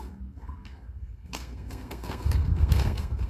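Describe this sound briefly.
Small clicks and rustles of a boxed plastic toy and its cardboard packaging being handled among paper packing.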